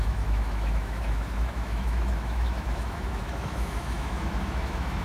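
Low steady background rumble with a faint even hiss, with no distinct events.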